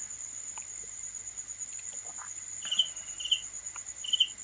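Crickets trilling in a steady, high, fast-pulsing chirr, with three short chirps from another caller in the second half.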